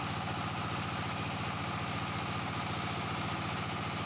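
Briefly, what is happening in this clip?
Single-cylinder diesel engine of a plastering machine idling steadily.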